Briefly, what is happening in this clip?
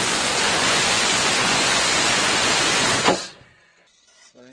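Four small black-powder model rocket motors (two C6-3 and two C2-P) burning together in a static fire.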